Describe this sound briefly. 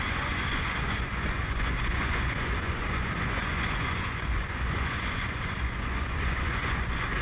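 Steady wind noise on the microphone and water rushing along the hull of a Farr 30 racing keelboat under sail.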